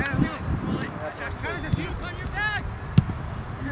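Distant shouts of players and spectators around a soccer field, in short separate calls, with one sharp thud of a soccer ball being kicked about three seconds in.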